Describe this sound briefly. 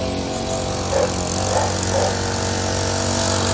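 Pocket bike's small two-stroke engine revving up and down as it is ridden.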